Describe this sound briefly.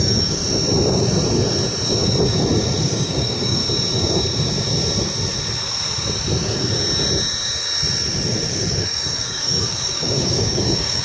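Align T-Rex 450 electric RC helicopter in flight, its motor and rotor giving a steady high-pitched whine. Strong gusty wind rumbles on the microphone underneath.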